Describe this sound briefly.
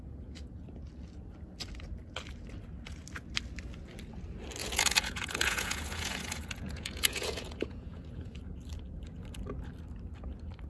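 A cat crunching dry kibble from a plastic bowl: many small, irregular crunches and bites.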